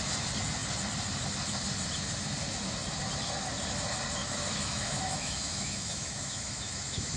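Steady low rumble of a freight train's rear cars rolling away down the track.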